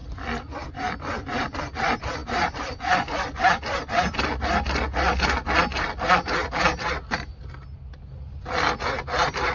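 A machete's saw-toothed spine sawing back and forth through a thin green branch in quick, even strokes. The strokes pause about seven and a half seconds in, then resume.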